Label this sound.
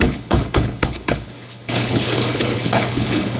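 meat patting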